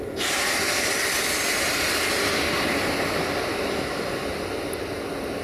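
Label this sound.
locomotive air release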